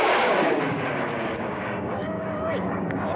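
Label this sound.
rocket motor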